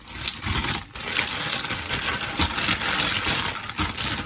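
Plastic zip-top bag crinkling and rustling in the hands as it is sealed and shaken to mix the salmon marinade, with an irregular crackle throughout.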